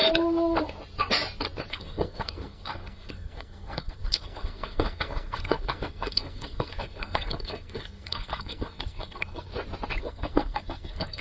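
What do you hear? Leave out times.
Close-miked eating of wide flat noodles and sliced meat in sauce.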